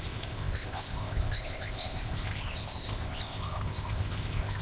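Many small birds chirping and calling over a faint, steady low hum.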